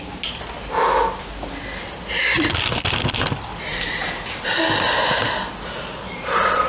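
A woman's short, breathy exhalations close to the microphone, four of them, with the rustle and knocks of the camera being handled during the loudest one in the middle.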